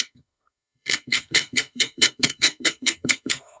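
A utility knife blade scraped back and forth across the suede side of a small leather piece, starting about a second in as a quick, even run of short strokes, about five a second. The leather is being roughed up so that glue will grip it.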